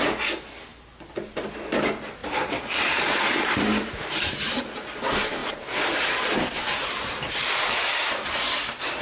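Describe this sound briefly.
A cardboard box being handled and opened: scattered rubbing, sliding and scraping of cardboard, with a few sharper knocks.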